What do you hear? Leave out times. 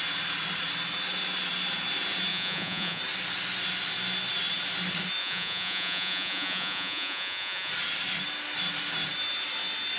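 Cordless drill spinning a sanding disc against an aluminium motorcycle fork leg: a steady high motor whine over a rasping sanding hiss.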